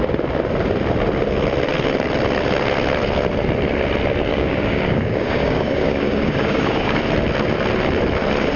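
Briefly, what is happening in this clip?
Small helicopter flying low and close: its rotor and engine give a loud, steady noise, with wind buffeting the microphone.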